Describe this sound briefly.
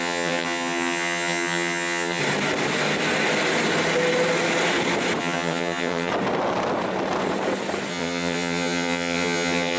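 EN57 electric multiple unit running along the line, heard from on board: rail and running noise, and a motor whine whose tones climb slowly in pitch as the train gains speed.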